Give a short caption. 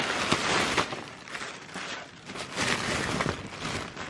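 Thin plastic shopping bag rustling and crinkling as it is handled, with light knocks of small cardboard cosmetic boxes being tipped out and shuffled against each other.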